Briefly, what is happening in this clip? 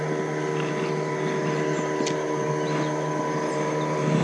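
Steady motor-like hum holding several fixed tones.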